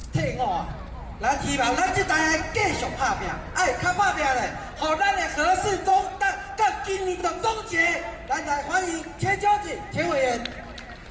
Ketagalan Boulevard, Taipei - speech
against nuclear power, Lawmakers are speech, Sony PCM D50 + Soundman OKM II